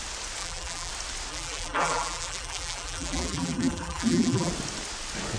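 Steady rain pattering, with a drinking glass set down on a glass tabletop in one sharp clink about one and a half seconds in. A few low rumbles follow in the second half.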